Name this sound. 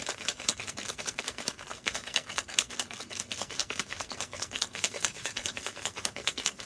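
cocktail shaker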